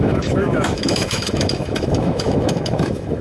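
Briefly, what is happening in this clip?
Wind buffeting the microphone outdoors.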